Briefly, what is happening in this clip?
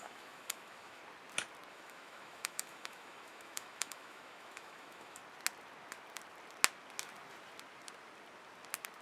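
Small wood campfire of sticks crackling: irregular sharp pops and snaps over a low hiss.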